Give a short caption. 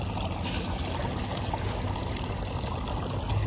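Steady trickle and pour of flowing water running into a pond.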